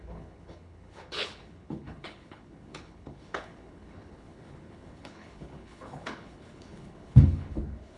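Scattered knocks and clicks from handling an upholstered ottoman storage bed base, its lid raised on gas struts, then one heavy low thump near the end.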